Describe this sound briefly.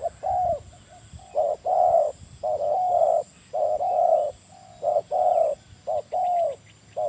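Spotted dove cooing.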